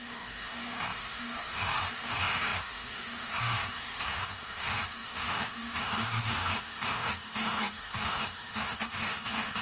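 Handheld rotary tool running steadily with a small burr, grinding the intake port of an Echo CS-670 chainsaw cylinder; the cutting noise comes and goes in repeated short gritty bursts, one to two a second, as the burr is worked into a corner of the port.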